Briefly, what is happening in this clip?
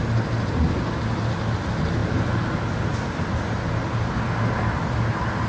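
Distant thunder rumbling low and steadily.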